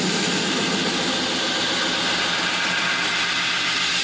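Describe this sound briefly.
Knife belt grinder running with a steel blade held in a jig against the belt: a steady motor whine under a grinding hiss that swells during passes.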